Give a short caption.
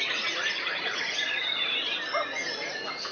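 White-rumped shamas singing at once: a dense, unbroken mix of rapid chattering trills, chirps and whistles.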